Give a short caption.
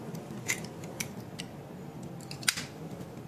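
Small plastic clicks as a microneedling tip cartridge is handled and fitted onto its handpiece: several separate sharp clicks.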